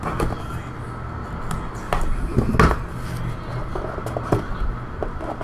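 Scattered clicks and taps of a sealed trading-card hobby box being unsealed and its lid worked open by hand, with one sharper knock about two and a half seconds in.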